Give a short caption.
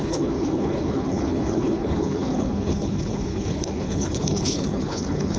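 Steady jet engine and airflow noise heard inside a Blue Air airliner's cabin, a deep even rumble while the aircraft is on the ground near the runway.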